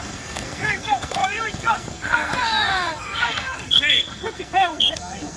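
Several children and adults shouting over one another on a football field while a play is run. A short, high whistle blast sounds about three and a half seconds in.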